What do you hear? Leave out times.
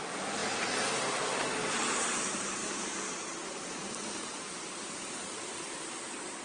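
City traffic on a snow-covered street.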